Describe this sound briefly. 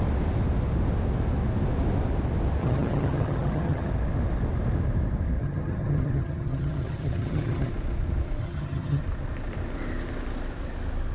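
Steady low rumble of a car driving: engine and road noise.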